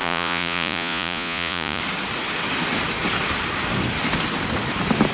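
Steady rushing hiss of a dog sled gliding over packed snow behind a running husky team, with wind buffeting the microphone.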